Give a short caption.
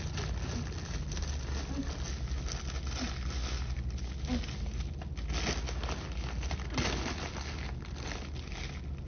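Clear plastic wrapping crinkling and tearing as a red pillar candle is unwrapped by hand, in irregular crackly bursts.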